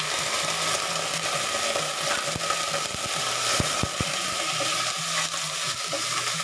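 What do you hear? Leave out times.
Raw chicken and liver sizzling in hot oil in a stainless steel pot as a spatula stirs them.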